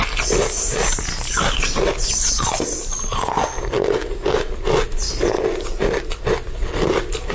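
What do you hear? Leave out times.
Close-miked chewing and biting of a crunchy, green-powder-coated food.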